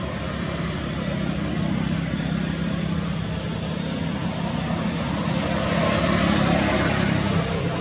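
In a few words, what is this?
vehicle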